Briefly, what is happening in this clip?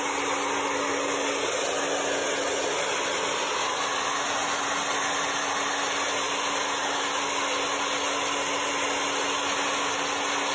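Hair dryer running steadily, blowing air onto a dog's coat, with a steady hum.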